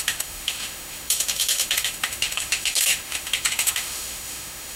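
Computer keyboard typing, faint, in quick runs of keystrokes that stop about four seconds in.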